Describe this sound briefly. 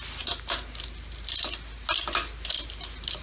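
Light, irregular metallic clicks and taps of a hex key on a bicycle crank arm's clamp bolts as they are snugged down a quarter to half turn at a time, over a steady low hum.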